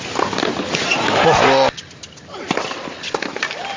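Tennis ball strikes and bounces on a hard court, heard as sharp single knocks. A burst of voice in the middle cuts off abruptly at an edit, and a few more isolated knocks follow in quieter surroundings.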